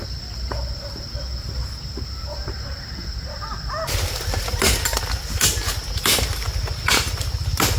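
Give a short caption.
Wood being chopped with a blade.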